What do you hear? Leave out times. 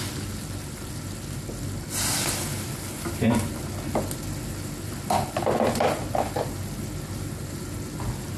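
Wooden spatula stirring a simmering fish and midin fern soup in an aluminium wok, scraping and knocking against the pan: a few single knocks.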